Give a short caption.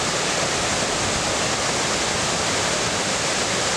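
A waterfall: falling water rushing steadily, an even hiss that does not change or break.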